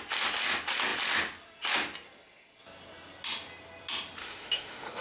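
Compact cordless impact driver hammering in four short bursts as it runs down the fasteners of a brake backing plate on a Ford 8.8 rear axle. After a pause come a few sharp metallic clicks from a torque wrench as the fasteners are brought to torque.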